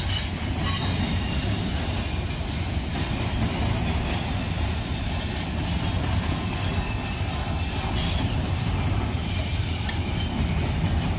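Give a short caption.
Union Pacific double-stack intermodal freight train's cars rolling steadily past, steel wheels on the rails giving a continuous low rumble with thin, high wheel-squeal tones above it.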